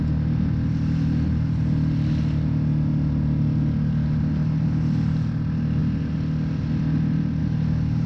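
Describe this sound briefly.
Mercury 6 hp outboard motor running steadily under way, a constant drone pushing a small inflatable boat.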